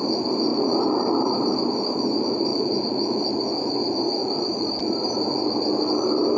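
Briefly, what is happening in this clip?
Crickets trilling steadily in one continuous high-pitched note, over a steady low background hum of outdoor night noise.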